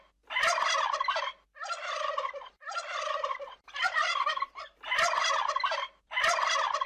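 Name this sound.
turkey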